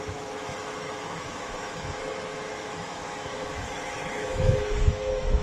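KitchenAid Heavy Duty stand mixer running on slow speed, its motor humming steadily while the flat beater works chilled butter into the flour and icing sugar. Low, irregular thumps come in over the last two seconds.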